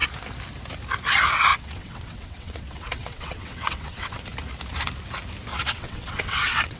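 Knife slicing through raw beef on a plastic cutting board in a few short strokes, with small crackles from a wood fire.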